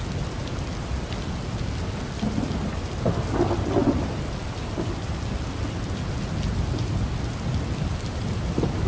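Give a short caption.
Steady heavy rain with thunder.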